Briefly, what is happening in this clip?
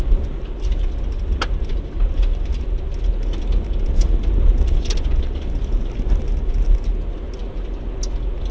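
A car driving slowly, heard from inside the cabin: a steady low rumble of engine and tyres.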